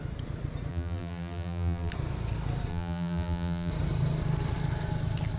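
A vehicle engine running steadily, a low even hum with no change in pitch.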